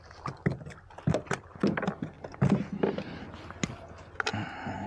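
Irregular knocks, taps and clatter of fishing tackle and a just-landed crappie against the plastic fishing kayak as the fish is brought aboard and unhooked, with a brief rustling scrape near the end.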